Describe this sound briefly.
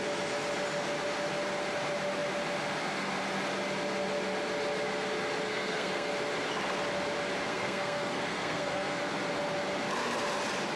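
HDPE pipe extrusion line machinery running.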